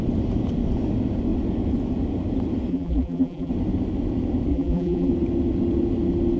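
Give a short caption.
Inside the cabin of a Boeing 767 taxiing: a steady low rumble from the engines and the airframe rolling along the taxiway.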